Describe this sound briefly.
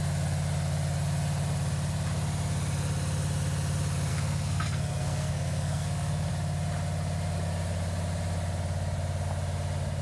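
A vehicle engine idling steadily.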